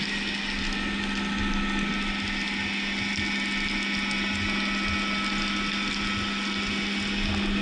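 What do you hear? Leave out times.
Underwater ambience recorded through a diver's camera: a continual crackling over a steady low hum.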